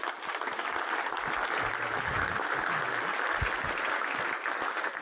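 Audience applauding with many hands clapping at once. It starts abruptly and tapers off near the end.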